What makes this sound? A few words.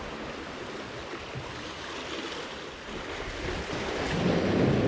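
waves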